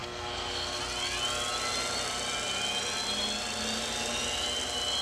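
Belt-driven internal (ID) grinding spindle of a Brown & Sharpe 1024U universal cylindrical grinder switched on with a click, then spinning up: a whine that rises in pitch for a couple of seconds and settles into a steady high whine over the machine's hum.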